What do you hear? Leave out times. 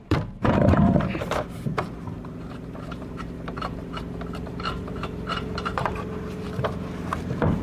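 Air impact wrench spinning the lug nuts off in short bursts.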